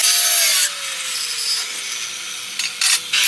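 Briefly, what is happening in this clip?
Handheld angle grinder with a cutting disc slicing through thick steel plate: a loud hissing grind over the motor's steady whine.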